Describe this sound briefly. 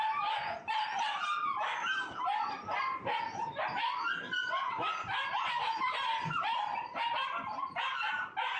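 A litter of puppies yipping, barking and whining without pause, many voices at once.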